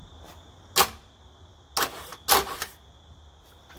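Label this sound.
starter motor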